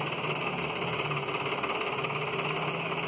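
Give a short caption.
An engine idling steadily with a fast, even chugging pulse.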